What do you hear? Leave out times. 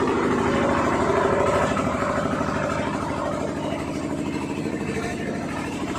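Belt-driven woodworking machinery running steadily, an even motor hum.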